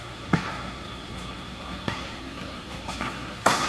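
Tennis ball impacts on an indoor court: a sharp hit about half a second in, a few faint knocks, and the loudest hit near the end, each with a short echo.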